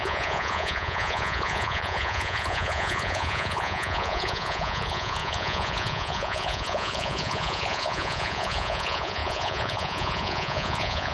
Sound effects > Natural elements and explosions
iPhone 16 stereo recording of creek